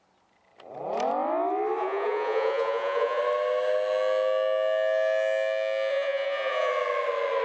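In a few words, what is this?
warning siren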